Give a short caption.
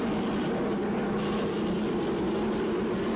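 Motorrodillo, a rail cart driven by a motorcycle engine and riding on ball-bearing wheels, travelling along railway track: the engine runs steadily over the rumble of the bearing wheels on the rails.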